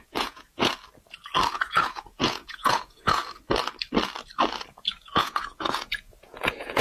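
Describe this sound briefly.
Close-miked crunching and chewing of a block of frozen passion-fruit ice.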